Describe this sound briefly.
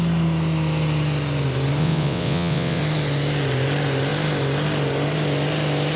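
Turbocharged diesel engine of a Super Farm pulling tractor running hard under the load of a pulling sled.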